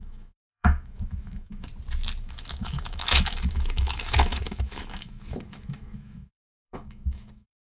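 A foil trading-card pack wrapper being torn open and crinkled by hand. The crackling is loudest around the middle, and a few short, softer rustles follow near the end as the cards are slid out.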